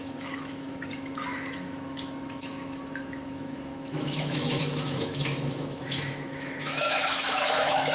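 Toor dal being rinsed by hand in a pressure-cooker pot at a stainless-steel sink. First the grains are swished and rubbed in the water with small clicks. About four seconds in, the rinse water is poured off into the sink, and near the end the tap runs hard into the pot. A steady low hum sits underneath.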